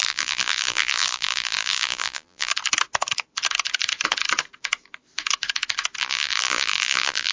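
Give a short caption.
Fast, continuous typing on a 60% mechanical keyboard with GMK Pulse keycaps.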